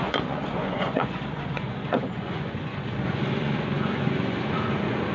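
Three sharp snips of scissors cutting open a carton of all-purpose cream, about a second apart, over a steady background rumble.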